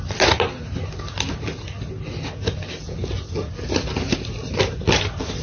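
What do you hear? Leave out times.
Packing tape on a cardboard shipping box being slit open with a hand-held blade, heard as irregular sharp clicks and scrapes as the box is worked open.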